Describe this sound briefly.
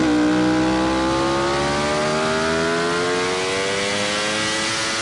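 Ducati Panigale V4 SP2's V4 engine through an Akrapovic slip-on exhaust, under way.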